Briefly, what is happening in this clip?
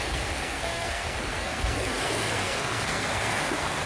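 Small sea waves breaking and washing up on a sandy shore, a steady surf wash, with wind buffeting the microphone at times.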